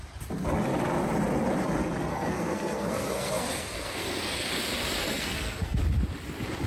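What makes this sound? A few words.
snow pusher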